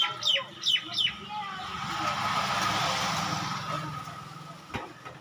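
A vehicle going by on the road, its noise swelling to a peak about two and a half seconds in and fading, over a low steady engine drone. Four quick falling bird calls come at the start.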